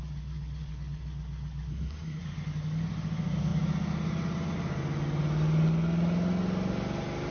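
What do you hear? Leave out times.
Chevrolet 350 V8 with headers, heard from inside the 1972 Camaro's cabin while driving.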